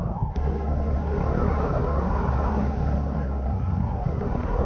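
Road noise from a ride on a TVS Ntorq scooter: a heavy low rumble of engine and wind on the helmet camera, with a passing vehicle's engine bending in pitch midway. A repeating falling tone, about two to three a second, is heard at the start and again near the end.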